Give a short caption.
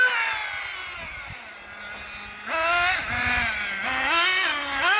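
Kyosho MP9 TKI4 1/8-scale buggy's small nitro engine running at full throttle with a high whine.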